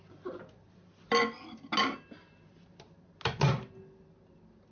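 A few sharp clatters and knocks of a dish and the door at a Sharp microwave oven, some with a brief ring. The last and loudest is a heavier thud about three and a half seconds in as the door is shut.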